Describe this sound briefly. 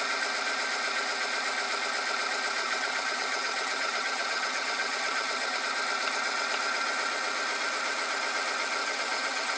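Electric motor of an oil film friction-testing machine running steadily, its spinning ring rubbing on a metal test sample under lubricating oil: a constant whine and hum of many steady tones.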